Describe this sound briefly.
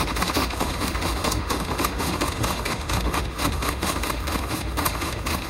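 Treadle sewing machine stitching, the needle going in a fast, even clicking rhythm.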